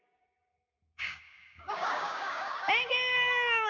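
A woman's breathy sigh and exhaling after her singing stops, following about a second of near silence. A steady held tone begins near the end.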